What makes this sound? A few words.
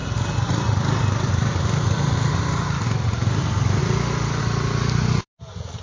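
motor scooter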